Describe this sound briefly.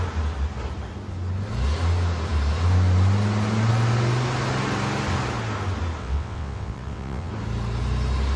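Dodge M37's six-cylinder flathead engine running hard on a chassis dyno, revving up and dropping back several times in a power run.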